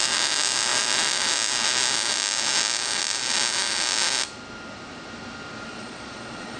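Wire-feed (MIG) welder arc crackling steadily on steel tubing, an even frying-bacon sizzle that marks well-set welding parameters. It cuts off suddenly about four and a half seconds in, leaving a quieter steady background hum.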